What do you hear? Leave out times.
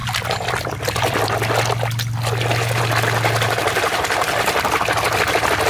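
A hand swishing and scrubbing a plastic toy bus in a basin of muddy water.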